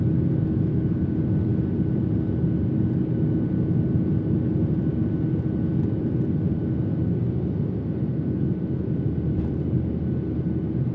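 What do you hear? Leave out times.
Steady cabin drone of a Boeing 737-700 taxiing, its CFM56 jet engines running at low power, a constant hum over a deep rumble.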